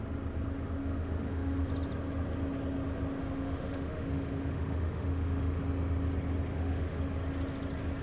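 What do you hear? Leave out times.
The diesel engine of a 2016 DAF XF 460 Euro 6 tractor unit idling steadily, heard from inside the cab.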